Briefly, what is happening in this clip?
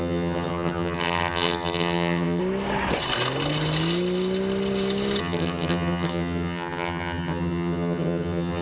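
BMW E30 325's straight-six engine revving up and falling back repeatedly as the car is drifted, with the tyres squealing in several bursts.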